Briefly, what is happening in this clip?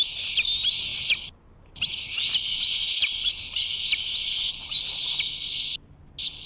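Bald eagle eaglets giving high-pitched food-begging calls almost without pause as an adult feeds them fish at the nest.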